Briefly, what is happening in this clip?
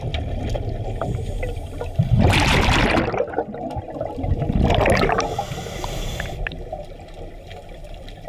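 Scuba regulator exhaust heard underwater.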